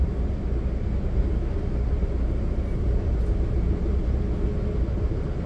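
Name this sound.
train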